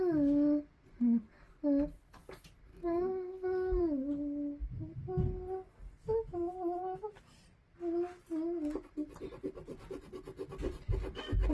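A young girl humming a wordless tune in short phrases, with brief pauses between them.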